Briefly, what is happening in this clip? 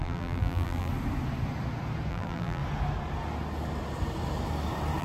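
City bus engine running as the bus pulls past and away: a steady low drone.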